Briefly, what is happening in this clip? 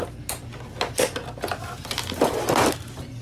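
Scissors snipping the ties that hold a Nerf blaster in its box, with the plastic and cardboard packaging clattering.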